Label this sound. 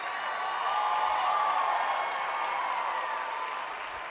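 applause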